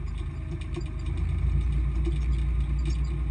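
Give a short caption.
Volvo BM 430 tractor's diesel engine running steadily under load while pulling a plough, heard from inside the cab.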